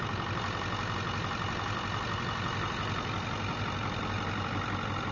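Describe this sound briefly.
Ford 6.4L Power Stroke V8 turbo diesel running at a steady idle, heard close up in the open engine bay.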